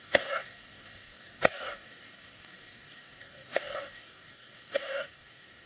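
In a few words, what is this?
knife chopping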